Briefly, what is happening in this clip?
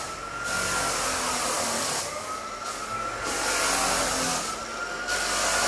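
Walk-behind drum floor sander running on old timber floorboards.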